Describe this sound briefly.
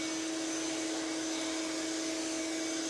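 Hoover Turbopower vacuum cleaner motor running loud and steady with a high whine.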